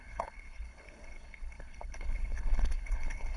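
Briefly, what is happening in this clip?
Mountain bike descending a dirt trail, heard from a helmet-mounted camera: steady wind rumble on the microphone with tyre noise and the bike rattling and knocking over bumps.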